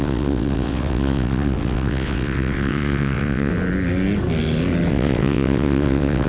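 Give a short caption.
Motocross dirt bike engine revving, its pitch rising and falling again and again as the throttle opens and closes.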